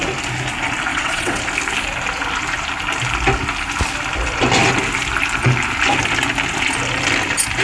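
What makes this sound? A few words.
frying pan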